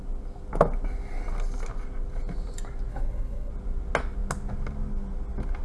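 A few sharp clicks and taps of small metal parts and tools being handled on an opened iPad, the loudest about a second in and two more close together past the middle, over a steady low electrical hum.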